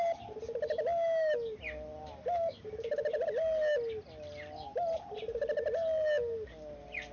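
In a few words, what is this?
dove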